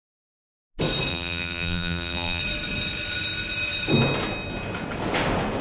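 School bell ringing continuously for about three seconds, starting a second in and cutting off suddenly. A steady rush of background noise follows once it stops.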